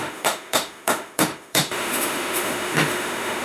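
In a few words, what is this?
hammer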